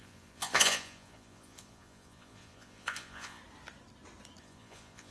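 Scissors snipping through the hard shell of a king crab leg: a sharp crackling cut a little under half a second in, then a smaller click about two and a half seconds in and a few faint ticks.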